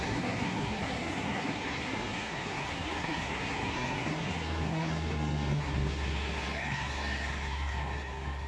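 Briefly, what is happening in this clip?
Garib Rath Express coaches rushing past at speed, wheels clattering on the rails.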